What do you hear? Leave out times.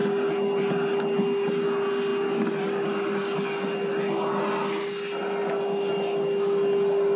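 Small shop vacuum running steadily, sucking dust out of a power-vent gas water heater: a rush of air over a steady motor hum.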